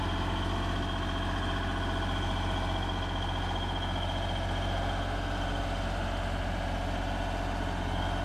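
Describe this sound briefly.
JLG 450AJ articulating boom lift's Deutz diesel engine running steadily.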